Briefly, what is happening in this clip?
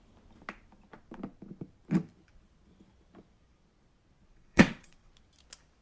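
Pliers and small metal parts clicking and clacking as a bucket seat's trim cable and tension spring are worked loose.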